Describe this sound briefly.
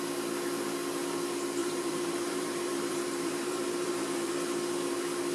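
Aquarium pump running with a steady hum over an even hiss.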